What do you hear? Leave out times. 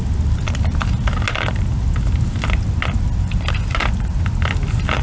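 Red fox eating from a plastic tub: a run of short, irregular chewing clicks and smacks, over a steady low rumble.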